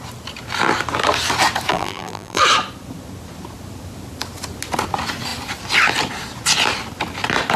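Pages of a hardcover picture book being turned and handled, paper rustling in two spells, with a single sharp snap a little under two and a half seconds in.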